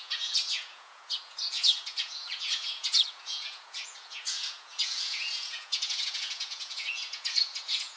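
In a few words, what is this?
bird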